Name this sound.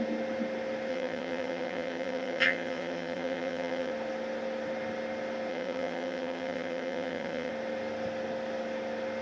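electrical hum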